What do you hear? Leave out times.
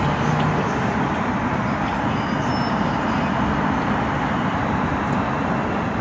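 Steady rumble of an R142 subway train approaching on an elevated steel line.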